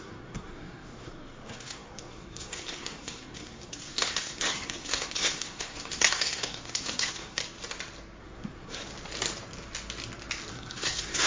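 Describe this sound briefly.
Foil wrappers of Topps Chrome baseball card packs crinkling and tearing as the packs are opened by hand. The crackles come irregularly, with a few louder rips now and then.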